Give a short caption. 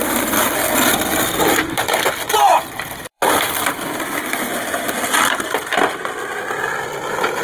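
Skateboard wheels rolling on rough asphalt, with sharp wooden clacks of the board popping, hitting the concrete curb and landing several times.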